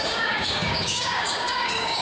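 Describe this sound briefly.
A basketball bouncing on a hardwood gym floor during play, under unintelligible voices of players and spectators, all echoing in a large gymnasium.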